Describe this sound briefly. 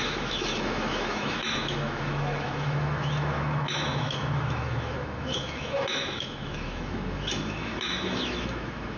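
Hand oil pump being worked to force gear oil through a hose into a transfer case.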